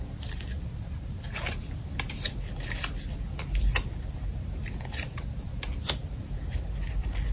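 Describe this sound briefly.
Tarot cards being handled and turned over one at a time: faint, irregular soft clicks and slides of card stock.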